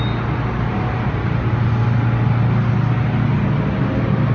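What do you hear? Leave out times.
Elevator car riding up, with a steady low hum from the car and its drive.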